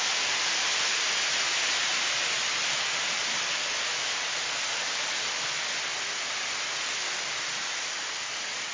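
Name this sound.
model train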